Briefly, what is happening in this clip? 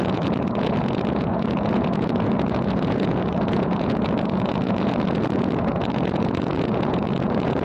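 Steady rush of wind over a bike-mounted action camera on a road bicycle descending at about 30 mph, mixed with tyre and road noise.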